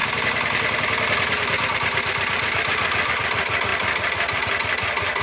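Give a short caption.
Single-cylinder diesel engine of a Kentavr 1010DE walk-behind tractor idling steadily, with an even diesel clatter.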